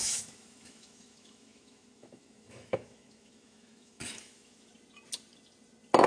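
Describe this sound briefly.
Kitchen utensils clattering.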